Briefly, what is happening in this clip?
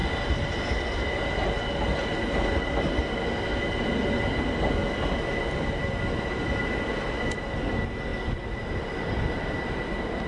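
London Overground Class 378 Electrostar electric train running slowly into the station, its wheels squealing on the curved track in a steady high multi-tone screech over the rumble of wheels on rail.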